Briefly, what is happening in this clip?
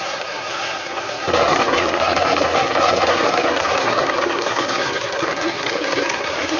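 Steady electric motor hum of a vibrating table shaking plastic roof-tile molds.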